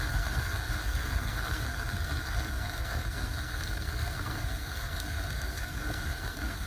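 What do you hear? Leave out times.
Small firework fountains and sparklers fizzing steadily as they burn, over a constant low rumble.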